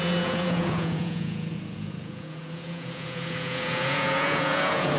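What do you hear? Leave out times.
Snowmobile engines passing one after another.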